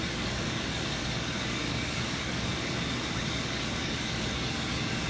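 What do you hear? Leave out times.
Shoe finishing machine running with its dust-extraction fan and a shop vacuum, a loud steady rushing hum. A rubber Birkenstock sole is being sanded on the machine's light-grit Naumkeag pad.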